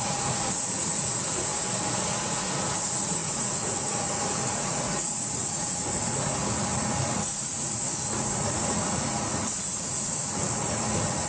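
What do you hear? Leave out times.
Automatic servo-driven screen printing machine running.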